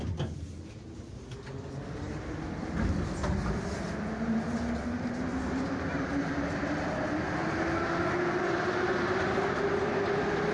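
Moscow metro train running as it pulls away, its traction motors giving a whine that rises steadily in pitch as it accelerates, over the rumble of the train and station. A short loud knock comes just after the start.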